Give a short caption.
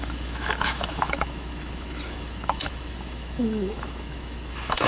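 Beyblade spinning tops clacking against each other and the walls of a wooden box arena: a few sharp clacks.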